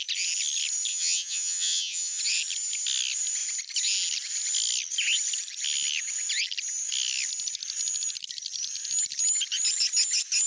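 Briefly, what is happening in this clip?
Recorded swiftlet lure sound: a dense, unbroken chatter of high, rapid twittering chirps. It is a 'call' (panggil) recording layered in stereo with a 'roosting' (inap) recording, the kind played from a swiftlet nest house to draw the birds in to roost.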